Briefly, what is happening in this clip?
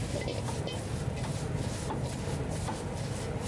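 Stir-fried noodles with shrimp sizzling in a hot steel wok, with the metal ladle scraping and clicking against the pan again and again as they are tossed, over a steady low rumble.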